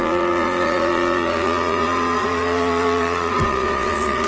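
Aprilia sportbike engine held at high, steady revs during a burnout, the rear tyre spinning against the pavement; the pitch eases down a little about three seconds in.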